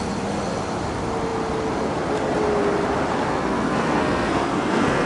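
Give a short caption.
Steady road traffic noise: a rush of passing vehicles.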